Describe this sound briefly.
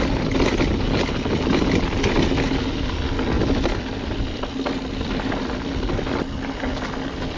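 Mountain bike descending a dirt trail, heard through a GoPro's microphone.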